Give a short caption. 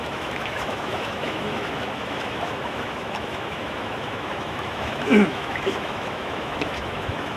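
Steady rush of a fast-flowing mountain river.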